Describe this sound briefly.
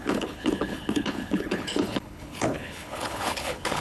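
Handling and taking apart a small plastic table fan: an irregular string of clicks, knocks and light scrapes of plastic parts and tools.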